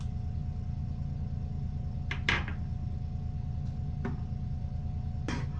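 Steady low hum with about five short, sharp clicks and knocks scattered over it, the loudest about two seconds in.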